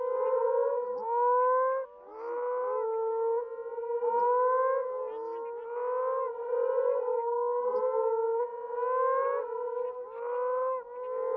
Moaning Frogs calling from burrows in the ground. Shelducks calling from nearby lake, on a calm and warm night. Recorded with a Sound Devices 702 field recorder and a modified Crown - SASS setup incorporating two Sennheiser mkh 20 microphones.
Western Australia, Australia, 3 May 2012